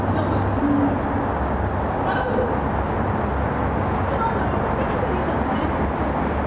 대한민국 서울특별시 서초구 방배4동 882-36 - Seoripul Tunnel
Bangbae-dong, Seoripul Tunnel.
서리풀 터널